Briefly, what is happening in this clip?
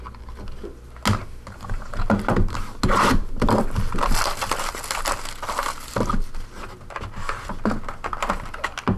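Trading-card pack being opened and the cards handled close to the microphone.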